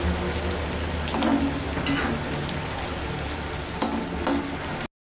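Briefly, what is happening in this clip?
Cornflour-coated macaroni deep-frying in hot oil in an iron kadai: a steady sizzle, with a few sharp clicks of a metal slotted spoon stirring against the pan.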